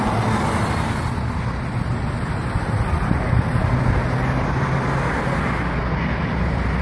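Steady outdoor background noise picked up by a phone recording: a low rumble with a hiss and no distinct events.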